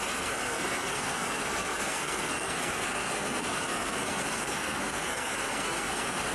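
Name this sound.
rain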